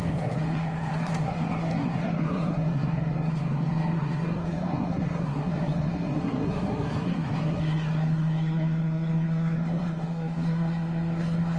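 KiHa 54 diesel railcar running along the line, heard from on board: a steady low engine drone with fainter whines above it that slowly rise in pitch.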